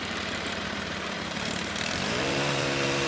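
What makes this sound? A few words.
chainsaw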